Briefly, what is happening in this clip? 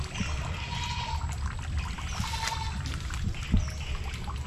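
Pond-side ambience: a steady low rumble with faint trickling water and scattered short, faint high sounds.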